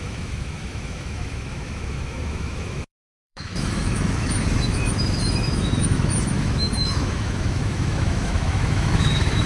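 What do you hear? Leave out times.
Road traffic driving through floodwater: engines rumbling under a steady hiss of tyres and wash through standing water.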